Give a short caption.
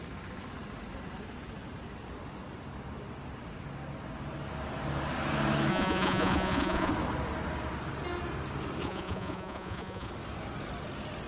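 Road traffic going by.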